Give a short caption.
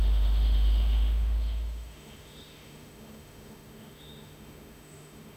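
Small birds chirping and calling over a low rumble.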